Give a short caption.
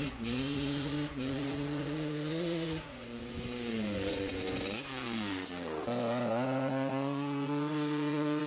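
Dirt bike engine revving up and down over and over, with brief drops in throttle.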